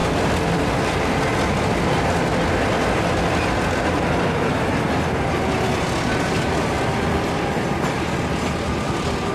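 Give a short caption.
Victorian Railways T-class diesel-electric locomotives running as they haul a train of heritage carriages, a steady heavy engine drone with several held tones.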